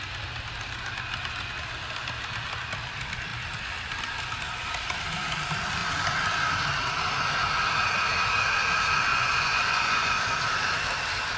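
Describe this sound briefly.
HO-scale model train running along its track with its Star Trek boxcars: a steady rolling rumble with fine clicking from the wheels.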